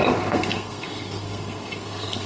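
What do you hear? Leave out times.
Kitchenware knocks as spinach is loaded into a metal pressure cooker.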